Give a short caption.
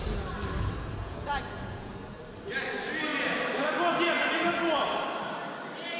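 Futsal play echoing in a large sports hall: the thuds of a futsal ball being kicked and bouncing on the wooden floor, under indistinct shouting from players and onlookers.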